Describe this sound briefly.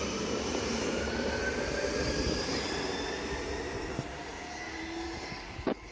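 Stadler FLIRT electric multiple unit pulling away, its traction motors whining in several rising tones as it accelerates over the rumble of wheels on rail.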